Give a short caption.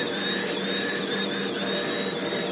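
Handheld electric Wagner paint sprayer running while spraying paint.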